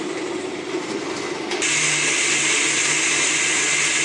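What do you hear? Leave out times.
A few clicks and knocks as the blender jar's lid is fitted and the jar set on its base.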